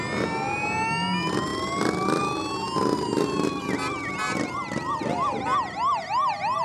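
Police car sirens, more than one sounding at once: slow rising-and-falling wails, then about halfway through a fast yelping warble joins in.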